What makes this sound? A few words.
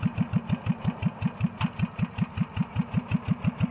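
ATV engine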